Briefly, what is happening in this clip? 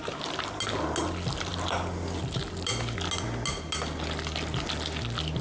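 Chopsticks stirring raw minced chicken and shrimp dumpling filling in a glass bowl, with irregular light clicks as they knock against the glass.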